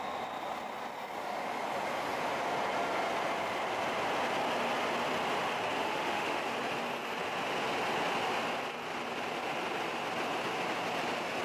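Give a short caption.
E5 series Shinkansen train rolling slowly into the station alongside the platform: a steady rushing of wheels and running gear with a faint high whine.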